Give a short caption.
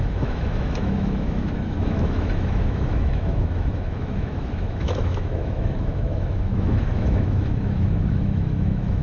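Steady low rumble of wind buffeting the microphone on a moving bicycle, mixed with tyre noise on the paved path.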